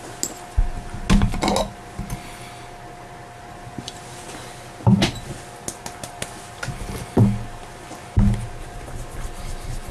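A handful of sharp knocks and clunks of hard objects being handled and set down on a hard surface, the loudest near the end, with a faint steady hum underneath.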